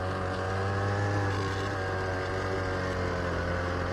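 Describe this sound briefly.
Small air-cooled petrol engine of a mini tiller running hard as its tines churn garden soil, the engine note wavering with the load.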